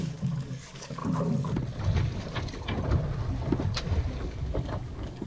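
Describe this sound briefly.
Gusting wind buffeting the microphone on a small boat at sea.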